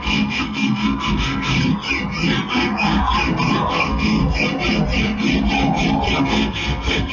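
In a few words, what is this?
file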